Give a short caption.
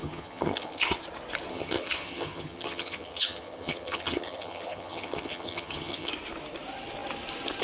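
Close-miked chewing and wet mouth sounds of a person eating soft boiled yam and boiled egg by hand, with frequent short smacks and clicks.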